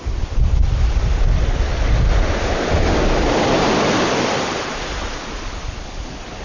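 Sea waves surging against rocks with gusty wind buffeting the microphone; a wave washes in loudly about two and a half seconds in and fades away.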